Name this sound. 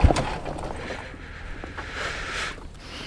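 motorcycle engine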